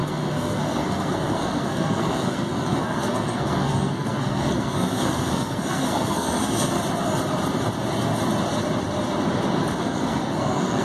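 Steady engine and road noise inside the cabin of a moving city bus, with a low engine hum that comes and goes.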